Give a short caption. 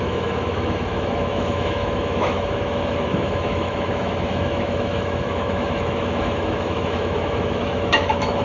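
Workshop noise under a vehicle on a lift: a steady machine hum.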